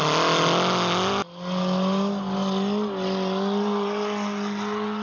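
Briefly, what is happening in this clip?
Engines of wrecked race cars revving hard on a dirt track, their pitch rising and falling over and over as they are driven through a bend.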